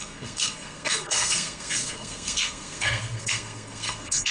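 Chopsticks and dishes clicking and clattering at a table of fried chicken, in sharp, scattered taps. A low steady hum comes in about three seconds in.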